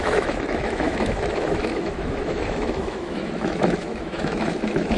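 Mountain bike tyres rolling fast over a loose, rocky gravel track, with a continuous dense rattle and rumble of stones and bike parts.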